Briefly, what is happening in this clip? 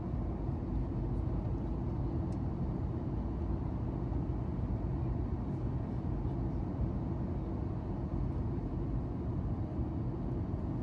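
Steady cabin noise inside a Boeing 737-800 in flight, heard from a forward window seat: an even rush of airflow over the fuselage mixed with the low drone of its CFM56-7B engines, heaviest in the low range and unchanging.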